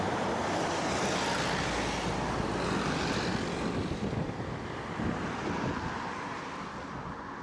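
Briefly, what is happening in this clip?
Road traffic passing close by: vehicles go by one after another in swells of tyre and engine noise.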